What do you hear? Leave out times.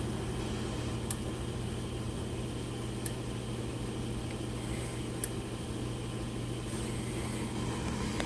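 Steady low hum with about seven short, sharp clicks spread through it: a rotary switch inside a brass 3/4" water shut-off valve clicking as the valve handle is turned, switching the lamp on and off.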